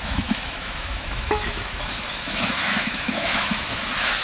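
Fried potato chunks tipped into a pan of spiced raw jackfruit, landing with a few soft thuds, then a steel spatula stirring and scraping the pan as the curry sizzles in oil, the hiss growing over the last couple of seconds.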